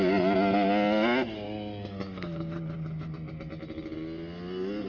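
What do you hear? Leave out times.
ATV engine revving in several short clips cut together, its pitch wavering up and down as the throttle is worked.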